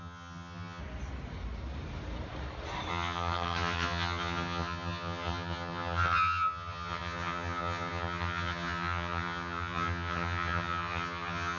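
Steady road and wind noise from a vehicle moving through traffic, growing rougher about two and a half seconds in. About six seconds in comes a short, loud, high-pitched screech that cuts off suddenly.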